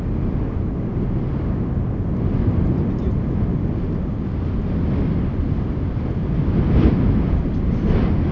Malampa Province, Vanuatu - Lava on the rim of Benbow Volcano in Ambrym
Standing on the rim on Benbow Volcano on Ambrym with a Zoom H2N recorder watching the lava gushing violently below.